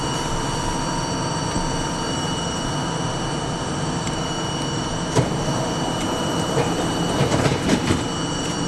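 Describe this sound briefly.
R42 subway car standing with a steady hum and a few scattered clicks and knocks.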